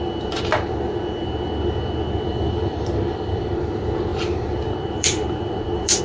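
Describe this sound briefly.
Sharp snaps as an inverter's output wires are touched together by hand, about fourteen at irregular intervals over a steady low hum. Each is a deliberate short circuit on the output, which the inverter's short-circuit protection trips on.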